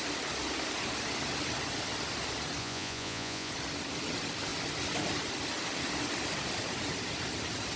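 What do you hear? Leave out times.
Strong dust-storm wind blowing steadily through trees, an even rushing hiss.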